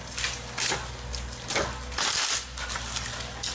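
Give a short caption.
John Deere compact excavator tearing down a timber-framed house: its engine runs steadily while wood cracks and splinters and debris crashes down again and again.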